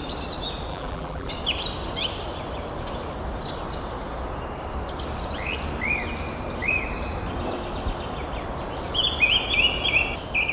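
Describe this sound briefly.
Wild birds chirping and singing in short phrases of high notes, one phrase of quick repeated notes coming back several times, over a steady low background noise.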